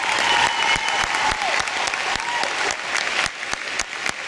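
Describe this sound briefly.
Theatre audience applauding.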